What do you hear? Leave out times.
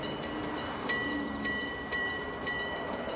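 Electric-bell (denshō-type) level-crossing bell rung by a hammer in a fast, even run of strikes. Its ring is steady throughout.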